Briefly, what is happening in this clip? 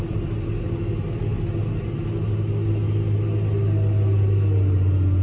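John Deere 6150R tractor and Kongskilde 1260 trailed forage harvester running at full load, chopping grass, heard from inside the tractor cab.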